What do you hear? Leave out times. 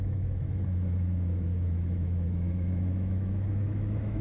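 A vehicle engine pulling uphill, its pitch rising and falling with the throttle.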